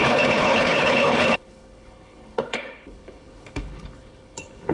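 Breville burr coffee grinder running for about a second and a half, grinding beans into a portafilter, followed by several sharp clicks and clanks as the metal portafilter is handled and locked into the espresso machine.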